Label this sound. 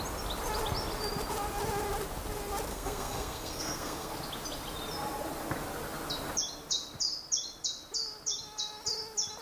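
bird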